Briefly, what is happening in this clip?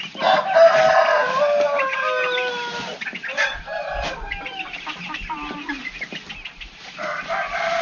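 Roosters crowing again and again, one drawn-out crow after another, with hens clucking in between.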